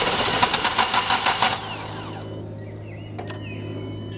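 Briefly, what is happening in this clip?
Hyundai i20 common-rail diesel engine, with a newly fitted fuel pressure regulator valve, being started.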